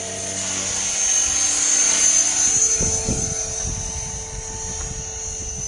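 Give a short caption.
RC stunt helicopter flying aerobatics: the steady high-pitched whine of its motor and rotor.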